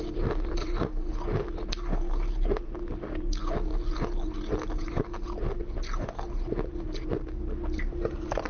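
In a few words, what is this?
ice chewing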